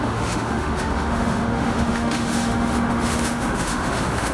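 Plastic wrapping crinkling and rustling as parts are pulled about inside a wooden shipping crate, over a steady mechanical hum.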